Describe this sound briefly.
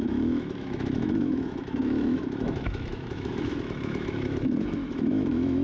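Enduro dirt bike engine being ridden hard.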